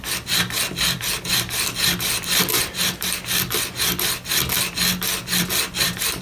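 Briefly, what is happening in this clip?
Steel chisel bevel being ground on a coarse 100-grit sharpening stone in an MPower FastTrack Mk2 jig.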